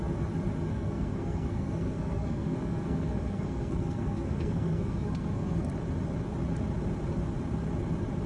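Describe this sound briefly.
Steady low hum of lab ventilation, with a few faint light ticks.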